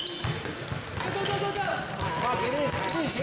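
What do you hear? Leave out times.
Basketball bouncing on a hardwood gym floor during live play, with voices calling out across the court, all echoing in a large hall.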